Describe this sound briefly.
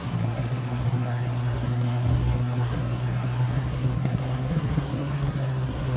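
Land Rover Defender heard from inside the cabin, its engine pulling uphill over tyre noise on a wet road.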